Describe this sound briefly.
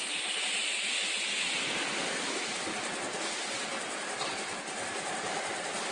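Vertical bagging machine running through its filling and sealing cycle: a steady hiss of machinery.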